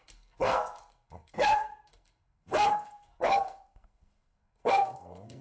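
A dog barking: about five short, loud barks roughly a second apart.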